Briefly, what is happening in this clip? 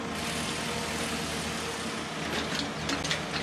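Diesel engine of a large crawler crane running steadily.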